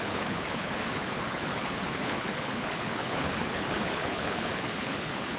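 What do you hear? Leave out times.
Nunobiki Falls pouring down a rock face into its plunge pool: a steady, even rush of falling water.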